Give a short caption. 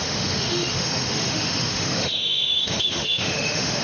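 Steady road traffic noise from idling and moving autorickshaws, cars and motorbikes.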